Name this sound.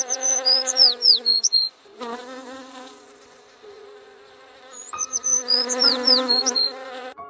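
bumblebee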